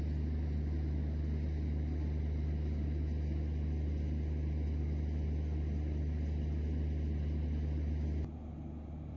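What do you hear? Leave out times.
Diesel generator set in a Bangladesh Railway power car running at a steady, constant speed with a deep, even drone and cooling-fan rush.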